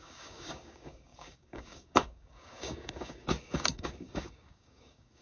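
Irregular squishing and rustling of hands working styling cream through wet curly hair, with a few sharp clicks, the loudest about two seconds in.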